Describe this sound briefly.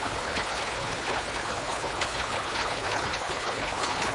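Steady rain falling: an even, unbroken hiss with faint ticks of single drops scattered through it.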